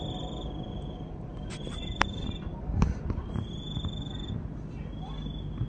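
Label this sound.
helicopter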